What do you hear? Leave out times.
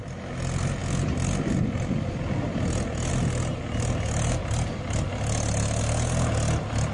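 Mahindra 575 tractor's diesel engine running as it pulls a trolley loaded with stones along a dirt track, getting louder as it comes close and passes.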